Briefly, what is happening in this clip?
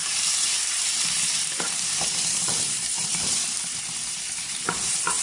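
Sliced onion and garlic sizzling gently in olive oil and butter in a nonstick frying pan, with a wooden spatula stirring and now and then clicking against the pan. The heat is kept low so the olive oil does not burn.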